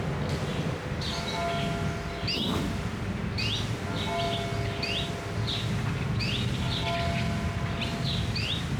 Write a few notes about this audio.
Aufgenommen an einem Sommerabend. Der Klang des Schnaubens, Atmens und Laufen eines Pferdes auf einer Pferdekoppel nahe der Hauptstraße. Im Hintergrund die abendlichen Kirchglocken und die Vorbeifahrt eines Busses. Recorded on a summer evening. The sound of a horse breathing and running in a paddock close to the town's main street. In the background a church bell and a bus passing by.